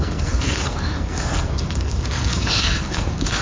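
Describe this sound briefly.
Small fire of dry sticks and leaf litter burning, with faint, irregular crackles and pops.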